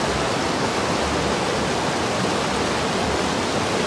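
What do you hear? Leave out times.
Mountain stream rushing and splashing over granite boulders.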